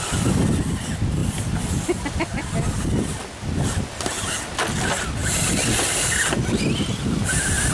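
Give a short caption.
Wind buffeting the microphone, with the on-and-off whine of a radio-controlled scale crawler truck's electric motor as it drives past close by.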